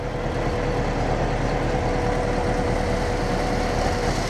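Ursus tractor's diesel engine running steadily while it works the mounted Troll T-274 hydraulic grab loader, which lifts a load of manure. A steady high tone holds over the engine note until near the end.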